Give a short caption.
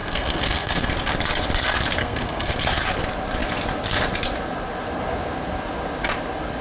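Glossy chromium baseball cards being slid and flipped against one another in the hands.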